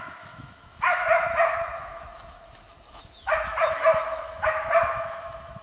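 West Siberian laika barking at a moose it has brought to bay, in short runs of two or three barks with pauses between, each bark ringing on as it fades.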